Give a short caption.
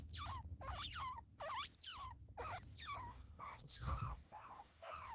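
A three-day-old Asian small-clawed otter pup squeaking in its sleep.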